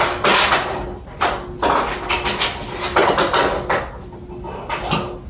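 Irregular rustles, scrapes and light knocks of someone handling things, over a faint steady hum.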